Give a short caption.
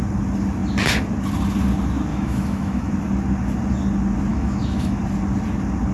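Steady low background rumble with a constant hum running under it.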